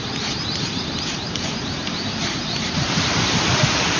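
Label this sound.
julienne peeler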